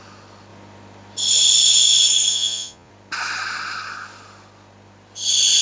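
Breathing through a gas mask fitted with scuba regulators: two loud inhalations, each a hiss with a high whistling ring from the regulator's demand valve lasting about a second and a half, with a softer, lower rush of exhalation between them.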